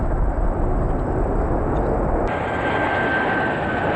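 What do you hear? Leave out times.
Jet airliner engines running.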